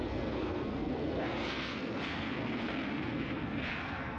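Cessna T-37 jet trainer's twin turbojets running at takeoff power on its takeoff roll: steady jet noise whose hiss swells about one and a half seconds in and again near the end.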